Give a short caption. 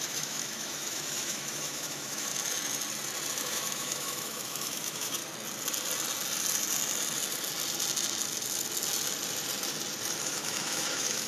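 Two stick-welding (shielded metal arc) arcs crackling steadily at once on a horizontal joint of an 18-inch steel pipe.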